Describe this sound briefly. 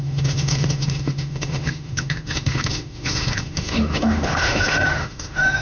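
Shellfish shells clicking and knocking together as they are handled and rinsed by hand in a bowl of water.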